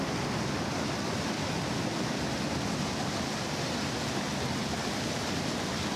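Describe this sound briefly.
Steady, loud roar of rushing water from Niagara Falls and the rapids above it.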